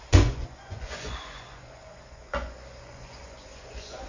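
Knocks and clunks of a glass and bottle handled at a kitchen sink and counter: one sharp knock about a third of a second in, softer ones around a second in, and another knock about two and a half seconds in.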